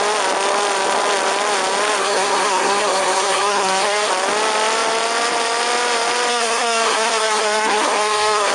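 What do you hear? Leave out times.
Parrot Disco fixed-wing drone's electric motor and propeller whining with a wavering pitch over a steady hiss.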